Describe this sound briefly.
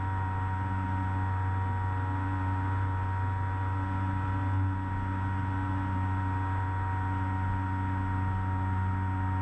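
RC plane's motor and propeller running steadily, heard from a camera on the plane itself, a loud hum with a whine over a rush of air.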